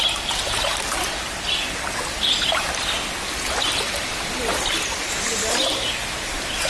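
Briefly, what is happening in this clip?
Muddy floodwater of the overflowing Thamirabarani river running steadily through a street, with short bird chirps now and then.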